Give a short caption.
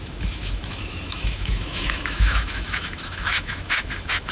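Hands rubbing and handling cardstock as a glued paper ring is pressed onto card.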